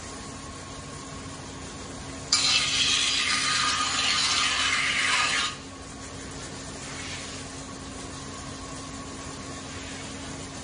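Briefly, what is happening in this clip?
Edo-style usuba knife being ground on a rotating sharpening wheel stone.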